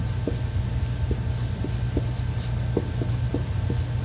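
Dry-erase marker squeaking on a whiteboard in short, separate strokes, about eight of them, as figures are written. A low steady hum runs underneath.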